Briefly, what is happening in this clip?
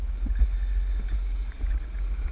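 Alpine slide sled running down its trough: a steady low rumble with scattered small knocks from the sled on the track.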